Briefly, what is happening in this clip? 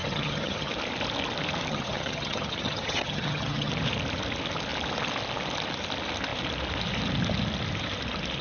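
Soaked rice being spooned into a kazan of simmering zirvak for plov, the broth bubbling and hissing steadily under the wet rice.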